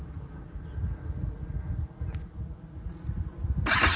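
Wind buffeting the microphone, an uneven low rumble, with a short loud burst of hiss near the end.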